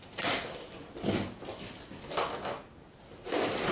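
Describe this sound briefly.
Thick paper wrapping slit with a knife and ripped off a long cardboard box.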